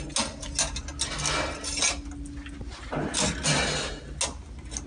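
Metal parts of a Vingcard RFID door lock clicking and clinking as the reader and cover-plate assembly are handled and fitted against the door. Scattered sharp clicks, with a couple of short scraping rustles.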